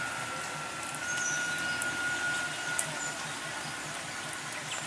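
Birds chirping, with a thin steady whistle that stops about two seconds in, over the low, even throb of an auto-rickshaw engine idling.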